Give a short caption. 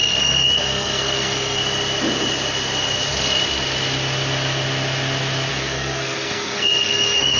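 Machine-shop noise from running CNC machinery.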